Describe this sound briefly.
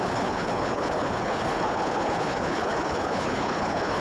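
Sky Cruiser 2400 RC model plane's electric motor and propeller running steadily in cruise, recorded by its onboard camera, with a thin high whine over a constant rush of air past the airframe.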